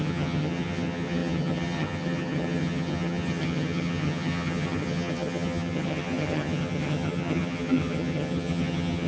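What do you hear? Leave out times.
Intermodal freight train's container wagons rolling past close by at speed: a loud, steady rumble of steel wheels on the rails.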